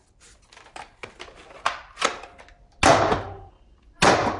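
Red-and-black plastic toy foam-dart blaster: light clicks and rattles as darts are pushed into its cylinder. Then two loud, sharp snaps from the blaster's mechanism, about a second apart.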